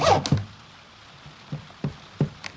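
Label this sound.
electric drill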